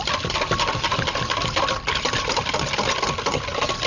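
Wire whisk beating eggs and milk in a stainless steel mixing bowl: rapid, rhythmic clicking of the wires against the metal, over a steady faint ring.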